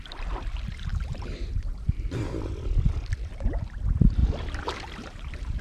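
Shallow water sloshing and splashing irregularly, with scattered low thumps, as from people wading through the water.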